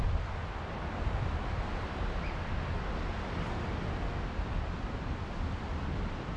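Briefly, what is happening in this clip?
Wind buffeting the microphone with a deep, uneven rumble, over a steady wash of beach surf.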